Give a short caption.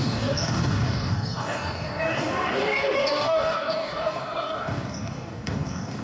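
Basketball game in play in a sports hall: the ball bouncing on the court amid players calling out, echoing in the hall.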